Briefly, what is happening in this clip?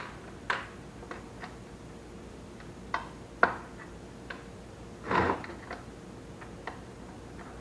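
Irregular light clicks and taps as wires and terminals are handled against a garden tractor's sheet-metal dash panel.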